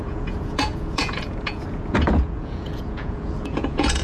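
A hand tool clinking and knocking against the metal steering nozzle of an Ultra-Jet 340HT waterjet, worked in at the nozzle's pivot. There are several sharp metallic clinks: the loudest comes about two seconds in, with a little ringing, and a quick run of clinks follows near the end.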